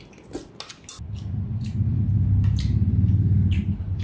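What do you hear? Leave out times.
Spoons and forks clinking and scraping against plates and bowls during a meal.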